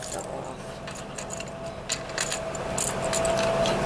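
Plastic LEGO pieces being handled, giving light, irregular clicks and taps.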